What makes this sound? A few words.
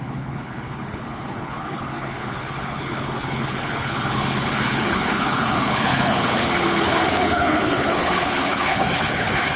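freight train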